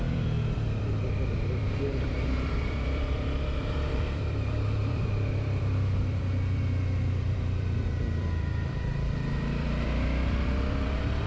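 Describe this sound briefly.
Suzuki V-Strom 650 XT's V-twin engine running while riding. Its pitch falls and rises several times as the bike slows and speeds up.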